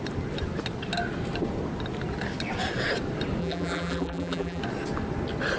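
Wooden chopsticks clicking and scraping against a ceramic bowl as rice is shovelled from the rim into the mouth: a string of small, irregular ticks.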